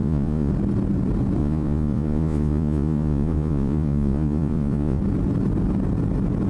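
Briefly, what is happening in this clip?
Airliner's engines and rushing air droning steadily inside the passenger cabin, with a constant low hum.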